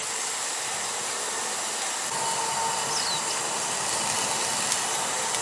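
Wood campfire burning under a kettle: a steady hiss with a few faint crackles, a little louder from about two and a half seconds in.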